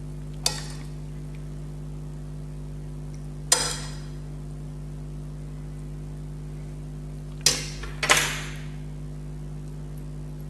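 A metal spoon clinking against the plates four times, the last two close together, each a sharp strike with a short ring, as curry is spooned onto rice. A steady low hum underneath.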